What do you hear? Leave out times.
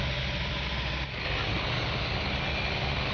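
Diesel engines of farm tractors and a backhoe loader running hard under load, hauling and pushing a trolley heavily loaded with sugarcane. The engine note is steady and loud.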